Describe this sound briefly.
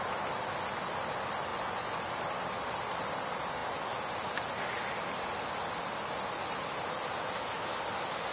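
Steady, high-pitched insect chorus of late-summer crickets or cicadas buzzing without a break, swelling and easing slightly in loudness.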